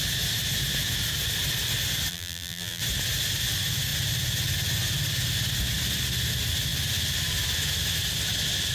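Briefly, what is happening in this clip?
A steady chorus of forest insects, a constant high-pitched drone that holds without change, over a low rumble.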